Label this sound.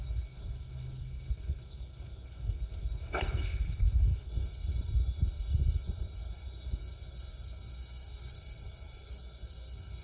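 golf club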